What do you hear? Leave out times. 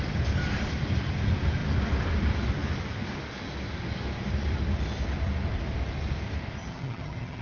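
Freight train of covered hopper cars rolling past: a steady rumble of wheels on rail.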